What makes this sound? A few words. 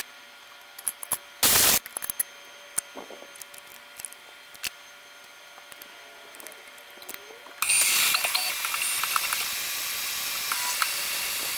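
air blow gun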